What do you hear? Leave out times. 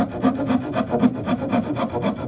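Hand saw cutting through a wooden roof sheeting board in steady back-and-forth strokes.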